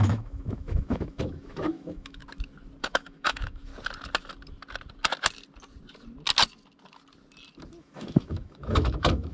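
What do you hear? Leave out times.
Clicks, knocks and rattles of a rifle and gear being handled close to the microphone as a shooter kneels at a wooden barricade and brings the rifle up to aim.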